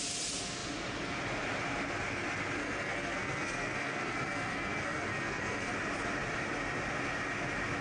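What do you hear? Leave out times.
Steady hum of juice-processing plant machinery around a bag-in-box filler. Four short hisses cut through it.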